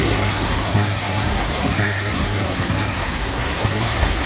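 Steady rushing outdoor noise with a low rumble underneath and faint voices of people nearby.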